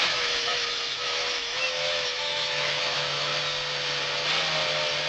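A power tool running steadily: a loud hiss over a steady, slightly wavering whine, starting abruptly.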